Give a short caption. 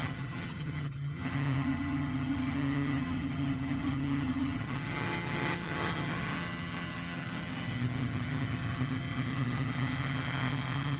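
Peugeot 207 S2000 rally car's 2.0-litre naturally aspirated four-cylinder engine running hard at high revs, heard from inside the cockpit. The revs hold steady for long stretches.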